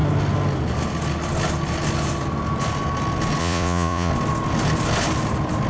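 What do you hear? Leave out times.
Dennis Trident 2 double-decker bus's diesel engine and ZF four-speed automatic driveline, heard from inside the lower deck.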